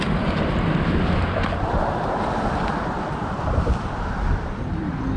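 Riding noise from a Rad Mini e-bike on a paved trail: a steady rush of wind and tyre noise, with a few sharp clicks or rattles in the first half-second and again about one and a half seconds in.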